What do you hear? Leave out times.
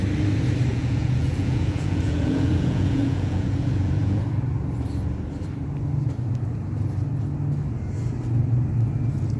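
A car running, with a steady low drone of engine and road rumble.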